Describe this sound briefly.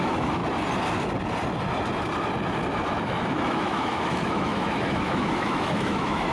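Container freight train headed by an ET22 electric locomotive running through at speed.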